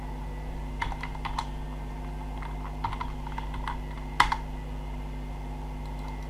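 Typing on a computer keyboard: two short runs of keystrokes, then one louder key click about four seconds in, over a steady low electrical hum.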